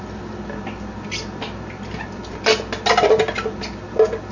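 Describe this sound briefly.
Metal tin can and spatula knocking and scraping against the rim of a plastic food-processor bowl as the last crushed tomatoes are emptied out.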